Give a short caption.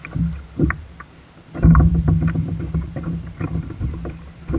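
Scattered knocks and rattles on a plastic kayak as a hooked false albacore is brought alongside and grabbed by hand.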